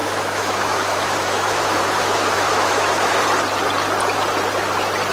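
Shallow stream running over stones: a faint, steady wash of water, with a steady low hum underneath.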